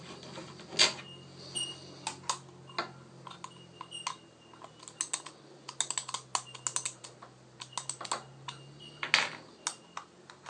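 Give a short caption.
Irregular small clicks and taps of a wind-up gorilla-head toy being handled and set down on a wooden desk.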